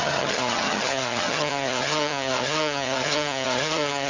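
Motocross dirt bike engine revved hard over and over while the bike stands still. The pitch climbs and then drops sharply about twice a second, in a string of quick throttle blips.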